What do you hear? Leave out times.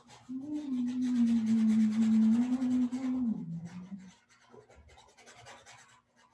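A paintbrush rubbing and scraping across canvas in quick strokes.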